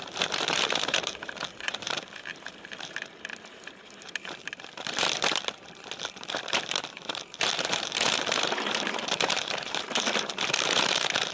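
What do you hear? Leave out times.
Specialized Stumpjumper mountain bike ridden along a dirt singletrack strewn with dry leaves, heard from a camera mounted on its frame: a constant rattle and crackle of the tyres on leaves and dirt and the bike jolting over bumps.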